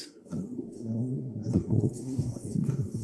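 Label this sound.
footsteps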